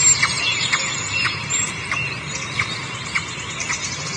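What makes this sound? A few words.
songbird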